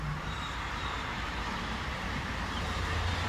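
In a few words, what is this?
motor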